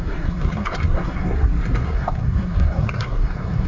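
Wind rumbling on the microphone over small waves lapping against the jetty rocks, with scattered light ticks and splashes.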